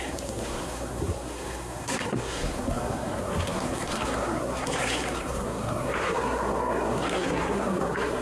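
Legs wading through shallow water: uneven sloshing splashes of steps, one sharper than the rest about two seconds in. The steps then give way to a steady low wash of water.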